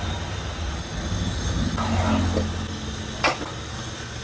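Pieces of fried fish being dropped into a pot of boiling curry gravy on a gas stove, over a steady low rumble. A single sharp metallic clink comes about three and a half seconds in.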